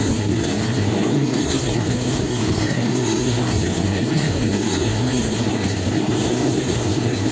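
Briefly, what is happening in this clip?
Freight train of high-sided open wagons rolling past close by: a loud, steady rumble of steel wheels on the rails, with a faint high squeal running under it.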